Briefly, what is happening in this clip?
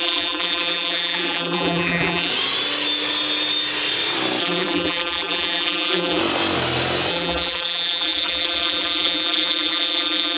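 WEN 5662 13.5-amp electric single-stage snow thrower running with a steady motor hum and high whine. The pitch sags and recovers several times as the auger takes in snow and the motor slows under the load.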